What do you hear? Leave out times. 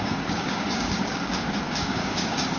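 Steady background hum with faint, light ticks and rustles of dry broom sticks being lifted and handled.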